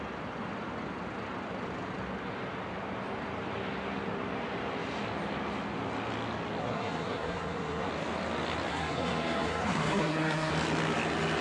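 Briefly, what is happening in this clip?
Jet engine noise from aircraft at the airfield: a small business jet's turbofans running as it taxis and lines up on the runway.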